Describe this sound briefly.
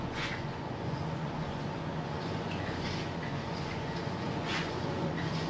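Fishing boat's engine and pot hauler running with a steady hum while a cage rope is wound in. Occasional knocks and clatters sound on deck.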